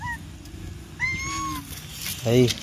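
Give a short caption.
Short, high-pitched animal calls.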